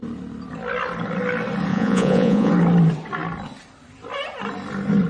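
Rhinoceros calling: a low call lasting about three seconds, then after a short pause a second, shorter call.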